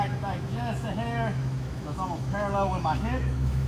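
Speech only: a man's voice talking, too faint and unclear for the words to be made out, over a steady low hum.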